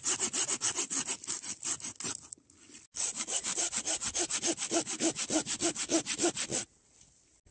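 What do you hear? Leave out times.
Hand saw cutting through firewood in rapid, even strokes, in two bouts.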